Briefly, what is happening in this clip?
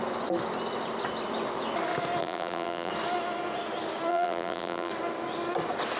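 A fly buzzing near the microphone in a quiet forest.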